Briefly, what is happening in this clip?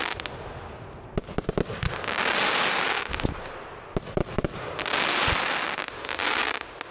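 Fireworks going off.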